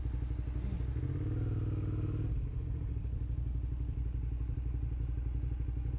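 Motorcycle engine running at low speed, its firing pulses chugging steadily; an engine note swells briefly about a second in.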